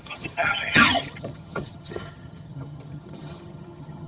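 A man's short, muffled laughter, followed by a faint low steady hum.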